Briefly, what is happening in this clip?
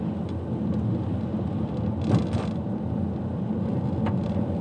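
Car running, heard from inside the cabin on a wet road.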